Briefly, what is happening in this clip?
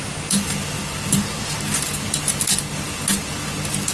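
Irregular small metal clicks and taps of hand assembly: a T-nut, M5 screws and a cast 90-degree corner bracket being fitted into aluminium V-slot extrusion. A steady faint low hum runs underneath.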